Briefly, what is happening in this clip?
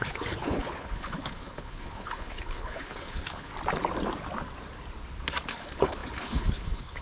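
Kayak paddles splashing in the river water in irregular strokes, with wind rumbling on the microphone.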